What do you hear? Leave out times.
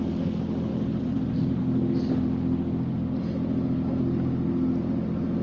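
Sailing catamaran's engine running steadily as the boat motors along, under a steady hiss of wind and water.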